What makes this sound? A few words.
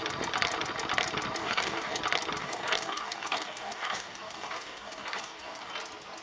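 hit-miss engine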